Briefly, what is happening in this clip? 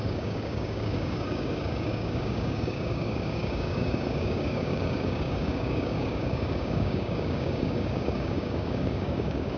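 Yezdi Adventure motorcycle's 334 cc single-cylinder engine running steadily at cruising speed, mixed with steady wind and road noise from riding.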